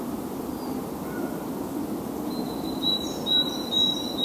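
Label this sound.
bird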